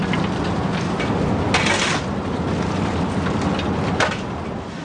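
Steam locomotive footplate at work: a steady rumble from the running engine, with a fireman's shovel scraping into coal about two seconds in and a sharp knock about four seconds in.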